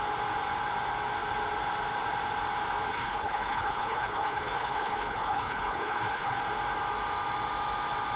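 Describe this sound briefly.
Hot-air blower and fans of an automatic BGA rework station running steadily during a staged heating cycle.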